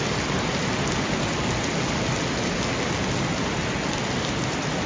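Heavy rain pouring steadily onto wet asphalt, an even hiss of falling water.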